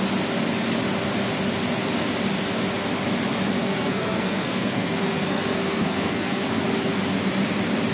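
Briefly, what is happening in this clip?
Steady machinery hum with a low, even tone and no change in pitch.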